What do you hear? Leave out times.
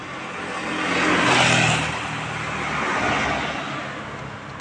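Road vehicle passing close by.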